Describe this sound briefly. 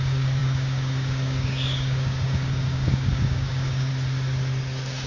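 Hot-air rework station blowing on a radio circuit board: a steady rush of air over a steady low hum.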